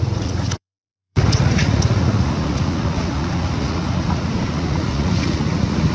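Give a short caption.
Steady wind noise buffeting the microphone.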